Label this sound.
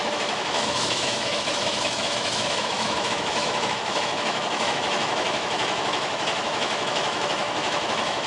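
engine starter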